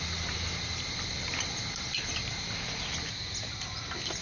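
A few light clicks and clinks of chopsticks and a metal spoon against a small ceramic dipping bowl, over a steady low hum and a thin high steady tone.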